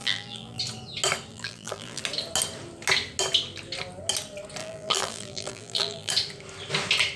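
Metal spoon clinking against a glass bowl at irregular intervals while mixing raw catfish pieces with egg.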